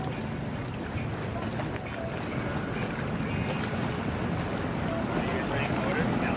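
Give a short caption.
Yamaha outboard motors on center-console boats running at low, no-wake speed through a channel.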